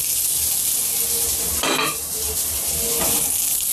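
Raw corn kernels and bacon lardons sizzling in olive oil in a hot sauté pan, with a short double knock just under two seconds in.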